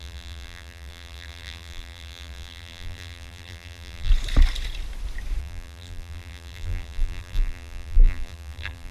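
Spinning reel being cranked, a faint steady whir, as a small striped bass is reeled in; a knock about four seconds in as the fish comes onto the wooden dock, then a louder single thump about seven and a half seconds in.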